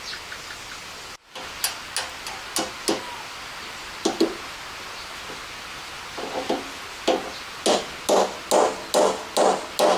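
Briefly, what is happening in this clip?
Scattered light taps and clicks of hand work.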